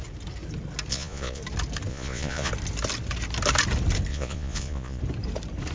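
Car crawling over a loose, rocky dirt road: a steady low rumble of engine and tyres with irregular crunches and knocks as stones shift under the tyres and the car jolts over rocks, busiest about three and a half seconds in.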